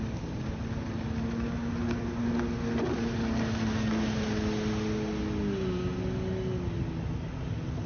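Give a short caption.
Shafer Queen tour boat's engine running steadily under way: a low drone with a pitched hum that slides down in pitch a couple of times, over water and wind noise.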